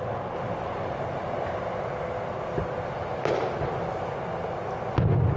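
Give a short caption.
Aerial fireworks shells bursting.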